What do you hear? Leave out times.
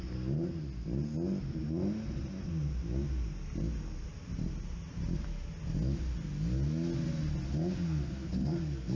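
Ford Focus ST170's 2.0-litre four-cylinder on individual throttle bodies, revved again and again in quick throttle blips, each rising and falling back, through its Powerflow exhaust.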